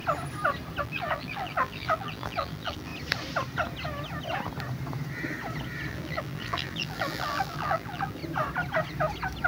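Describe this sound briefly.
Grey francolin hen and chicks calling quietly.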